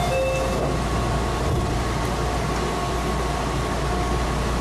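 Two-note door chime on a Meitetsu 6000 series train, the notes alternating and ending about half a second in, following the door-closing announcement. A single thud comes near one and a half seconds in over the train's steady low hum.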